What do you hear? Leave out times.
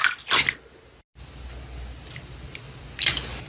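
Hands squishing and pressing glossy slime, making sharp sticky clicks and pops.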